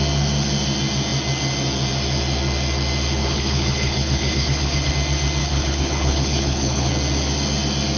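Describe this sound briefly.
Dual-action orbital polisher running steadily with a foam pad on car paint, a constant motor hum that wavers slightly as the pad is moved and pressed.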